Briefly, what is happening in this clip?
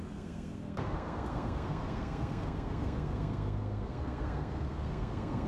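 Road traffic noise heard from a bicycle riding along a highway: a steady rush of passing vehicles and wind.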